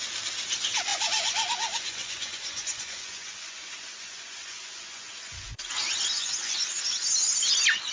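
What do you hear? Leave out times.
Red-hot metal balls sizzling and hissing as they burn into the flesh of a cut watermelon.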